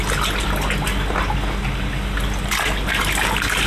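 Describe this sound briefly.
Water splashing and sloshing as a hand swishes a mud-caked toy vehicle through a basin of muddy water.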